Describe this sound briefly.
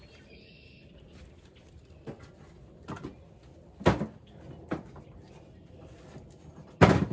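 Split firewood being stacked by hand into wire-caged IBC totes.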